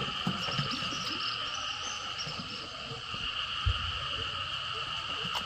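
Steady chorus of insects trilling in several continuous pitched layers, with a brief higher chirping about half a second in.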